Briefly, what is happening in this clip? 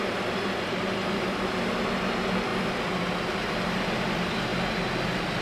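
Fendt 942 tractor running under load while pushing chopped alfalfa up a silage pile with a push-off blade, its engine steady and growing louder as it comes closer, with a faint high whine above the engine note.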